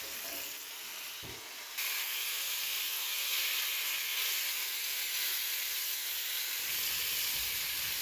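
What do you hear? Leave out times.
Thin-sliced raw chicken sizzling in hot oil in a wok as it is stirred and spread with a spatula.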